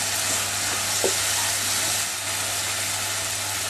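Vegetables (potato, peas and onion) sizzling quietly in a non-stick kadhai as a spatula stirs them, with a few light spatula taps.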